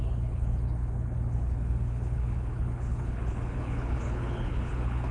Soundscapes > Urban
AmbSubn-Summer Dawn Commotion, morning commuters, distant bridge traffic, birdsong, crickets QCF Gulf Shores Alabama Sony M10
Dawn along the Gulf Coast, summer, morning commuters, distant bridge traffic, birdsong, crickets.